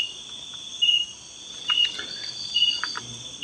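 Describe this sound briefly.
Night-time insect chorus: a steady high-pitched trill underneath.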